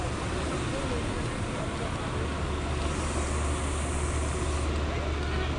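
Diesel engine of a police water cannon truck running close by: a steady low drone that grows stronger about two seconds in, over a general haze of outdoor noise.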